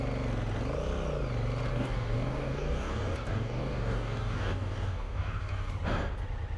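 Honda CRF1000L Africa Twin's parallel-twin engine pulling at low speed in a low gear, its note rising and falling with the throttle, then dropping away about four and a half seconds in as the bike slows. A couple of brief knocks sound near the end.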